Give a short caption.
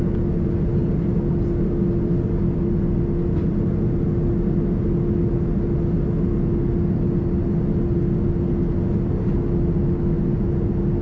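Steady cabin drone inside a Boeing 787-9 Dreamliner heard from a window seat: a deep, even rumble of engine and airflow noise with a constant humming tone running through it.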